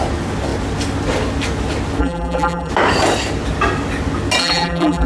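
Metal tongs clinking and scraping against a stainless steel pan while spaghetti is lifted and turned in it, with a few sharp clinks in the second half, over a steady low hum.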